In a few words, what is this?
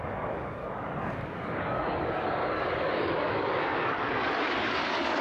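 jet aircraft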